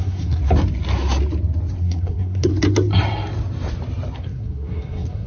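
Light metallic clicks and knocks from brake caliper parts being handled and fitted: one sharp click near the start and a few softer knocks about halfway, over a low steady hum.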